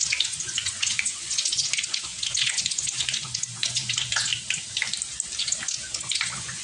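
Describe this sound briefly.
Pork belly deep-frying in hot oil in a wok.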